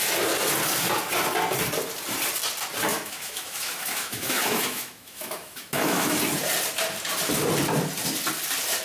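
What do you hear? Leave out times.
Cardboard packaging and plastic wrapping rustling and crinkling by hand while a blender jar is unpacked, with irregular knocks and scrapes throughout.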